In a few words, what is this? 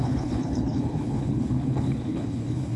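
tram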